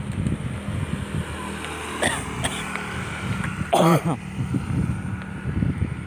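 Irregular low rumble of wind and handling on a phone microphone while walking over grass. A person gives a short cough about three and a half seconds in.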